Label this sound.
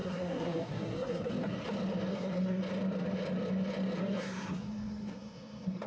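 truck engine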